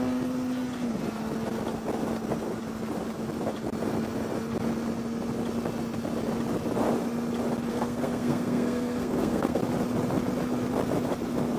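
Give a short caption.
Sport motorcycle engine running at highway speed under a steady rush of wind on the microphone.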